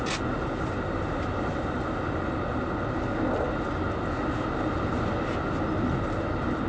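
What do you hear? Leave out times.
Steady running noise of a JR Central Series 85 diesel express railcar at speed, heard from inside its leading car: engine drone and wheels on rail.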